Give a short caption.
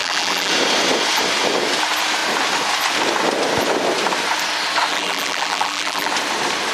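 Cessna 172 Skyhawk landing with its four-cylinder Lycoming engine at idle.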